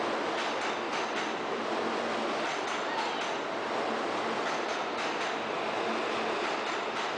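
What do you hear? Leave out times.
New York City Subway train running past the platform.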